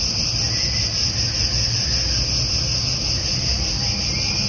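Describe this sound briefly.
A steady, high-pitched chorus of crickets over a low rumble of traffic.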